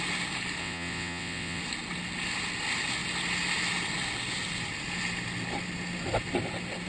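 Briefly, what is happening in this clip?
Small outboard motor on an inflatable rubber boat running steadily under way, a low even hum under the hiss of rushing water and wind.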